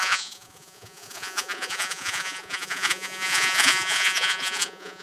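Battery-powered Tomy toy train engine's small geared motor running along plastic track, a rapid clicking rattle. There is a short burst at the start, a brief lull, then a longer, louder stretch from about a second in that fades shortly before the end.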